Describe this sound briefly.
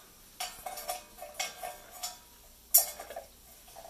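Amazon parrot rattling a stainless steel food cup in its holder with its beak.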